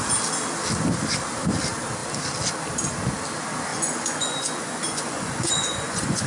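Soft rustles and light bumps of a slicker brush being worked through a small dog's shaggy, tangled coat, over a steady faint buzzing hum and a few light high clicks.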